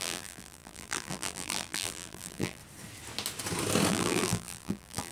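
Plastic bags and packaging rustling as meal-kit ingredients are handled and pulled out of a box, with a few light taps and clicks and a longer rustle about four seconds in.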